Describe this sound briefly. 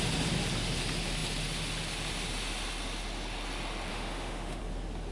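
High-pressure water spray from a Belanger Kondor KL2 touchless car wash arm hitting the car's windshield and body, heard muffled through the cabin.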